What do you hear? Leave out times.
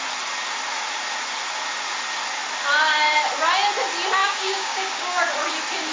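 Handheld hair dryer running steadily, blowing hot air onto crayons glued to a canvas to melt the wax.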